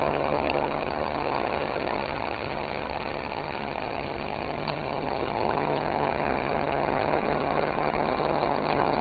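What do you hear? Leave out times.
Small waves washing over a shell and pebble shore right at the waterline.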